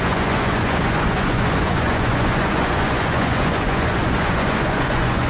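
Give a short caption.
Steady rain falling on tropical forest foliage, an even hiss with a few sharper drips.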